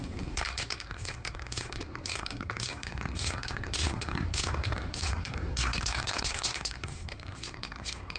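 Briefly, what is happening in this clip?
A crumpled plastic wrapper crinkling and crackling as it is pressed and dabbed onto wet spray paint, with short hisses of a spray can between.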